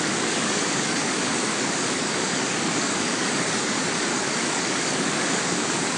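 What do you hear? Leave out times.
Fast, swollen river rushing through whitewater rapids below a dam: a loud, steady rush of churning water.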